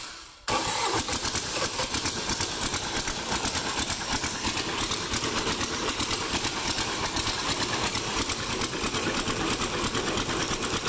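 Small diesel engine in a Sears Suburban garden tractor running on its first start after glowing, a fast, even clatter of firing strokes. It dips in level briefly right at the start, then runs steadily.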